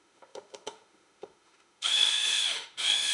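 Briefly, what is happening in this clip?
Small cordless drill-driver driving a screw through a felt furniture pad into the wooden box.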